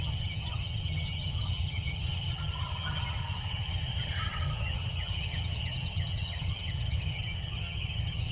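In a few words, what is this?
wild turkey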